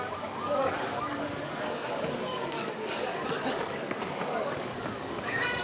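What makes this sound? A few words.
car horn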